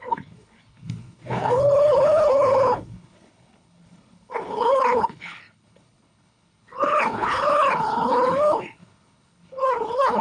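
Cat meowing in four long, wavering calls, the longest about a second and a half, separated by short pauses.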